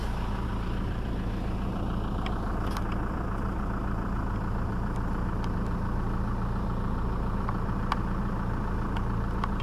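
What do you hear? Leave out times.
2008 Fiat Doblo's 1.9 JTD Multijet four-cylinder turbo-diesel idling steadily, heard from inside the cabin.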